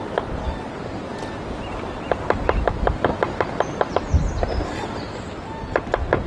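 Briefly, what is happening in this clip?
Kitchen knife chopping garlic cloves on a wooden cutting board: sharp taps, a few spaced ones first.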